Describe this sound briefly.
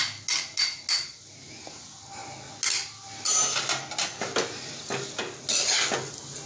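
Steel spoon tapping and scraping against a metal kadhai as a thick radish and carrot pickle mix is stirred.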